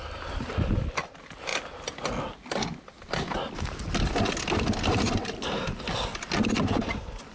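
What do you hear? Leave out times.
A stopped dirt bike being handled with its engine off: scattered clicks, scrapes and knocks of metal parts.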